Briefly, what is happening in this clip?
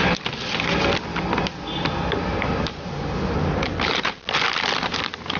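Clear plastic packaging crinkling and crackling as it is handled, in irregular bursts of rustle that go on throughout.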